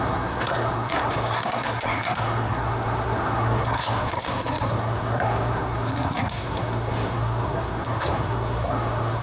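Small metal carburetor parts clinking and scraping at irregular moments as they are handled and cleaned, over a low steady hum.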